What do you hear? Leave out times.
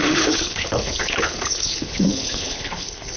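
Water pouring and splashing as buckets are filled and used for watering, with scattered knocks of the buckets being handled and a few dull thumps.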